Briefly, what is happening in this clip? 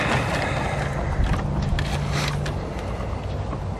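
Chickens clucking around a coop, with rustling and crinkling as a plastic feed bag is handled.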